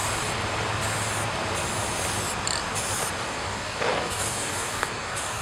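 Aerosol spray-paint can hissing in several short bursts as lines are sprayed onto a wall.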